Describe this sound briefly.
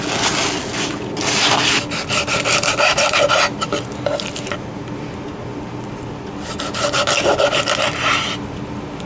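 Paper towels rubbed and pressed against salted mackerel fillets.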